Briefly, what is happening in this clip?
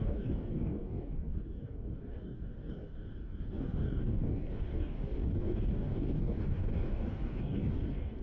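Airflow of a paraglider in flight buffeting a pole-mounted camera's microphone: a loud, gusty rumble of wind noise that swells and eases.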